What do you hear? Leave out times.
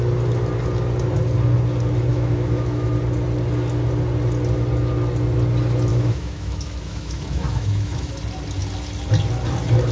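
Breaded fish fillets sizzling in hot frying oil, a dense crackle that grows as more fillets go into the pot.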